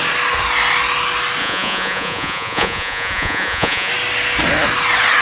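Vacuum cleaner running through a long extension hose, its brush nozzle sucking dust off an RV rooftop air conditioner's coils; the rush of air swells and fades, with two sharp knocks about three and four seconds in.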